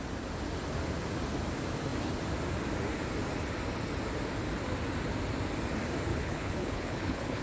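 Steady rushing noise of a large waterfall in heavy rainy-season flow, even and unbroken.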